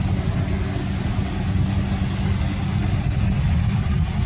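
Steady low rumble with a faint engine-like hum, and a thin high-pitched whine that stops near the end.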